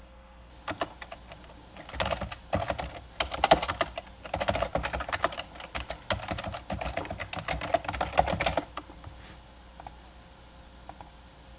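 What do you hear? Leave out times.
Typing on a computer keyboard in quick runs of key clicks.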